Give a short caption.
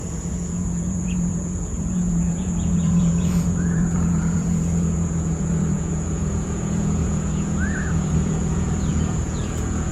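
Dusk outdoor ambience over forest: a steady high-pitched insect drone.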